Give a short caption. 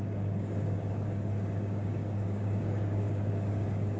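Seaplane's engine and propeller in cruise, heard from inside the cabin as a loud, steady low drone that does not change.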